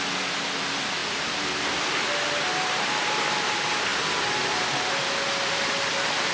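Mountain stream rushing over rocks and small cascades below a waterfall: a steady, even rush of water.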